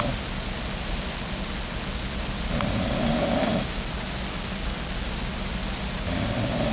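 A sleeping man snoring through his open mouth. Three snores, each about a second long, come at a slow, even pace about three and a half seconds apart.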